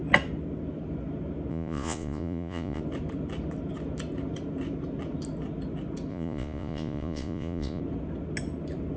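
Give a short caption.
Raw radish being chewed.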